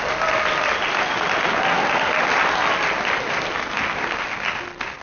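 Applause from a crowd, a dense run of many hand claps, dying away near the end.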